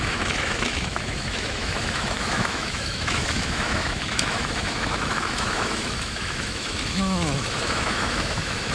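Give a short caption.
Mountain bike running fast down a dirt and gravel trail, heard from a bike-mounted camera: steady wind buffeting the microphone over the rumble of knobby tyres on the loose surface, with frequent short knocks from bumps.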